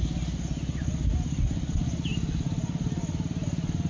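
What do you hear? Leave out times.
Motorcycle engine running steadily at low revs, a fast even pulsing, with a couple of faint high chirps over it.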